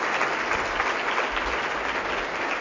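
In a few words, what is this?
applause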